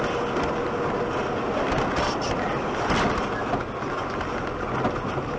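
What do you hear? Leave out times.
Engine and road noise of a moving vehicle, recorded from inside the cab by a dash camera.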